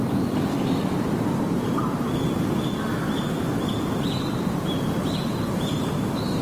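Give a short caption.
Outdoor ambience.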